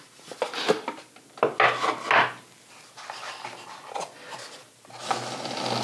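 Cardboard packaging being handled: two sharp knocks about one and a half seconds in, then a longer rubbing as the fabric-covered headphone case is slid out of its box.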